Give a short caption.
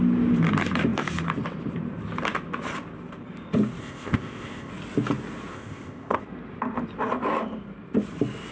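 Close handling noises: rubbing and scraping with many scattered small clicks and taps, and a couple of louder rustles.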